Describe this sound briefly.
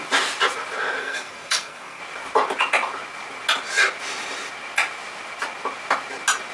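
Irregular soft clicks, taps and short breathy puffs from a person signing in sign language: hands striking and brushing together, with lip and breath noises. A faint steady high-pitched whine sits under them.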